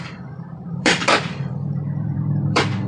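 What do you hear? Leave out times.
Consumer fireworks going off close by: about nine sharp bangs, several in quick pairs, as green stars burst just above the ground.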